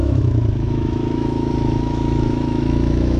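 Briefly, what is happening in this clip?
Suzuki DR-Z125L dirt bike's single-cylinder four-stroke engine being ridden, its pitch rising and falling with the throttle throughout.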